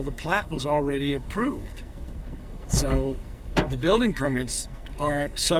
Windsor, CO, USA - Fracking Tour
A group of journalists visits a neighborhood built beside oil fracking wells.
9 November 2018, ~11:00